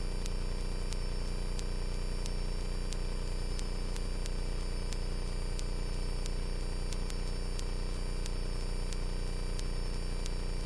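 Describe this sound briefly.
Carbon Cub FX-3 light aircraft's piston engine and propeller running at steady power in flight, a constant many-toned drone with a faint high whine above it.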